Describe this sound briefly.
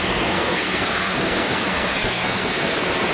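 Fireworks display with ground fountains and aerial shells firing together: a loud, continuous roar of overlapping bangs and crackle with no gaps.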